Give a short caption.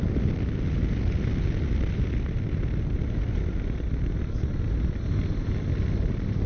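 Steady wind rush on a riding action camera's microphone over the running engine of a Honda NC700X motorcycle (a parallel twin) at road speed: a continuous, even, low roar.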